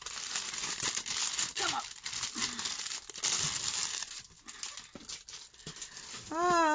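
Clear plastic packaging crinkling and crumpling as it is pulled off a rolled diamond-painting canvas, a dense crackle, busiest in the first half and thinning out toward the end.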